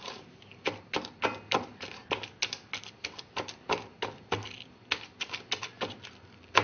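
A spoon clicking and knocking against a metal bowl, about three sharp clicks a second starting about half a second in, as boiled taro, onion, tomato and ginger are mixed and mashed together.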